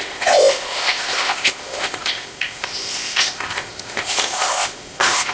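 Stiff diamond-painting canvas and its plastic cover film crackling and rustling as they are bent back and smoothed by hand, in irregular bursts with a few sharp crinkles.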